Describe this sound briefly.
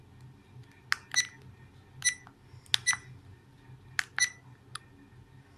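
FITFORT 4K action camera giving short, high key-tone beeps as its settings menu is pressed through, about a dozen in all, many in quick pairs.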